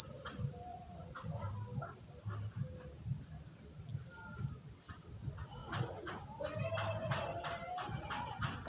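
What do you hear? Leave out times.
Crickets chirping in a continuous high-pitched trill, the loudest sound throughout. Faint distant voices and occasional clicks sit underneath.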